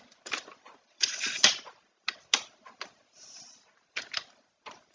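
Camera tripod being collapsed by hand: irregular clicks and knocks from its telescoping sections and clamps, with a few short scraping slides.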